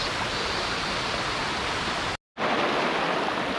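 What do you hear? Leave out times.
Mountain stream water rushing steadily over rocks, with faint high chirping at times.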